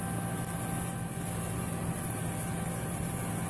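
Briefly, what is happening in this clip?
Laverda M304 LS combine harvester running under load while harvesting: a steady machine drone with several steady whining tones, easing slightly as the machine moves away.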